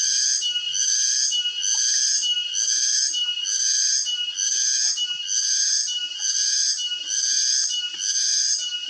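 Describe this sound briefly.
A steady high-pitched buzz with six short chirps over it.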